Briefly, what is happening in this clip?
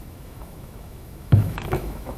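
Ceramic figurines being handled on a workbench.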